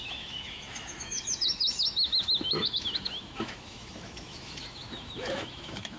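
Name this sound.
bird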